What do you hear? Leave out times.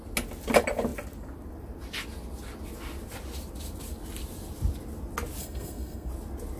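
Gloved fingers working cornstarch into fish steaks on a ceramic plate.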